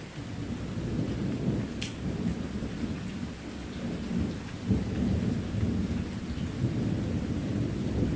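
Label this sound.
thunder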